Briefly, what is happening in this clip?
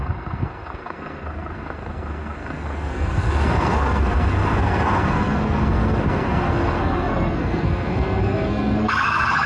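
Fire engine turning out.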